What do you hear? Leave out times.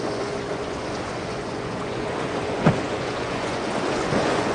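Powerboat engines running as boats cross rough waves, with surf and wind buffeting the microphone. One engine hum holds steady for a while and fades.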